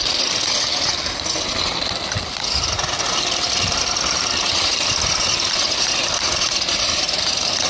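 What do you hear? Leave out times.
Small electric motor and gears of a toy-grade Nikko off-road RC truck whirring as it drives on a 7.4 V 2S LiPo, a steady high hiss with scattered sharp clicks.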